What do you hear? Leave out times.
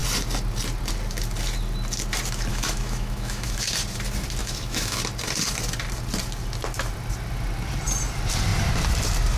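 Packing tape being peeled and ripped off a cardboard shipping box, with crinkling of plastic and cardboard as the flaps are pulled open; several sharp rips stand out. A steady low hum runs underneath.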